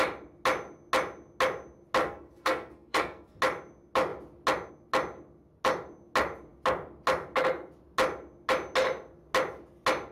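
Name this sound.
hammer on anvil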